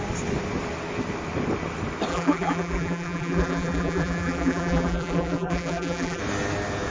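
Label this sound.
moped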